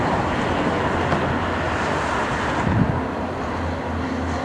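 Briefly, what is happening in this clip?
Distant twin-engine jet airliner on approach, a steady engine roar mixed with wind on the microphone.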